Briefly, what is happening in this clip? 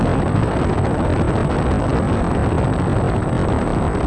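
Airflow rushing over the onboard microphone of an E-flite UMX Air Tractor RC plane in flight, mixed with its small electric motor and propeller, plus a steady high whine.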